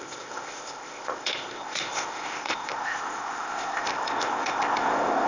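Sharp plastic clicks and knocks of a camera being fitted onto a tripod head, with handling rustle; three loud clicks come between about one and two and a half seconds in, followed by a few lighter ticks.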